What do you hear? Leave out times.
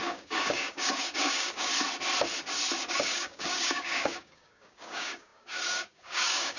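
Hand sanding: a large sanding block faced with 180-grit sandpaper is pushed in quick back-and-forth strokes over the edges of a wooden drawer unit, levelling the small steps between its parts.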